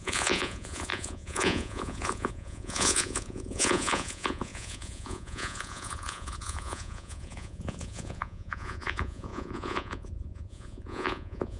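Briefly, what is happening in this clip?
Packaging being torn open and crinkled by hand, in irregular bursts of rustling, tearing and sharp clicks.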